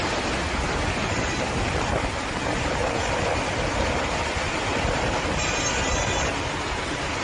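Tornado winds: a loud, steady rushing noise, heavy and deep in the low end.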